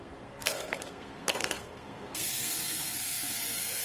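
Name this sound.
tap water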